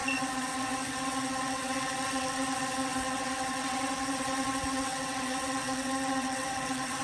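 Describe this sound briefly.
C-Fly Faith2 Pro quadcopter drone hovering, its four motors and propellers making a steady, pitched buzzing whine.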